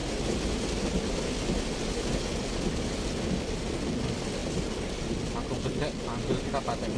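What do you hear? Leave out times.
Steady in-cabin rumble of a Daihatsu Terios driving on a wet road in the rain: a low road and engine drone with the hiss of rain and spray on the body and windscreen.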